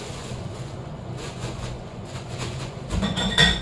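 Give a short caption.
Kitchen clatter of pots and dishes: a click.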